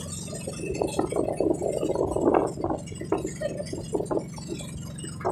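Outrigger boat's engine running with a steady low drone while it is under way, under irregular splashes of water against the hull and outrigger floats that are thickest about one and a half to two and a half seconds in, with wind on the microphone.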